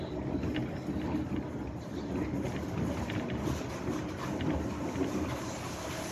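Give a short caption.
Inside an MTR M-Train carriage under way.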